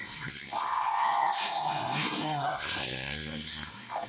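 Motocross bike engine revving up sharply about a second in, then its pitch falling slowly over the next two seconds as it runs down.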